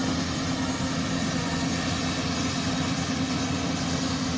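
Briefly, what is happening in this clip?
Rice combine harvester running steadily as it cuts the paddy.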